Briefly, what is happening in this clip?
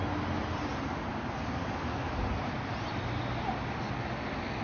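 Steady road traffic noise, with engine hum rising and falling as vehicles pass.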